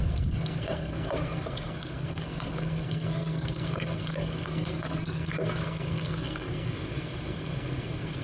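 Minced-meat koftas deep-frying in hot oil in a pot: a steady bubbling sizzle, with a few sharp clicks and pops scattered through and a faint steady low hum underneath.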